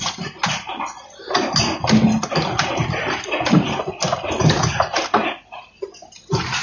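Toy Miele washing machine on a rinse, its small drum turning and sloshing rinse water around the socks in uneven splashes with small clicks; the sloshing drops away briefly about six seconds in.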